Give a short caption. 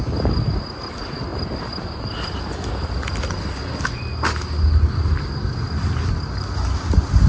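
Insects chirping in a high, even, pulsing trill that runs almost throughout.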